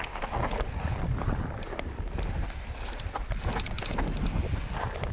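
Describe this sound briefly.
Wind buffeting the microphone of a mountain bike descending at speed, over tyres rolling on dirt and gravel and frequent clicks and rattles from the bike over bumps.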